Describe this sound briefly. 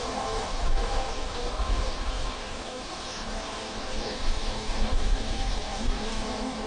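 DJI Mini 3 Pro drone's propellers buzzing with a high whine whose pitch wavers up and down as it hovers and descends. Low rumbling gusts come and go.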